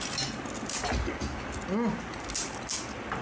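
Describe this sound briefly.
Eating at a table of golgappe (pani puri): small crackles as the hollow puri shells are poked open, with light clicks and clinks of steel bowls and glasses, scattered over a steady background hiss.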